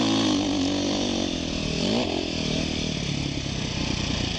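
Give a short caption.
2008 KTM 450 XC-F dirt bike's single-cylinder four-stroke engine running under way on a dirt trail, its revs rising and falling as the throttle is worked.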